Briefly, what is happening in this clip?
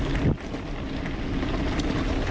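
Wind rushing over the mic of a camera mounted on a mountain bike, mixed with the bike rattling and knocking over a rough forest trail at speed.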